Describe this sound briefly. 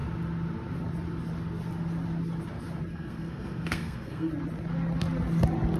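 Steady hum of cleanroom machinery and air handling.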